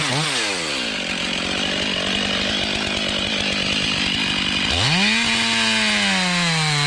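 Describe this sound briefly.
Gas chainsaw cutting into the maple's trunk at full throttle, its pitch dipping and recovering as the chain bites into the wood.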